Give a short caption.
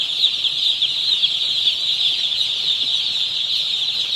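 A flock of thousands of day-old broiler chicks peeping all at once, just delivered and spread out on the house floor: a dense, steady, high-pitched chorus of overlapping cheeps with no let-up.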